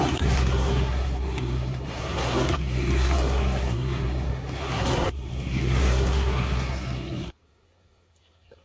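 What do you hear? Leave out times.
Vermeer mini skid steer's engine running, swelling and easing with the load as it scrapes up raked debris, with a few short knocks from the attachment.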